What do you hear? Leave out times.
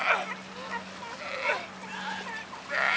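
California sea lions barking on the rocks.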